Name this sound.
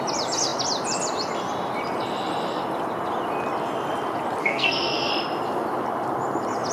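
songbirds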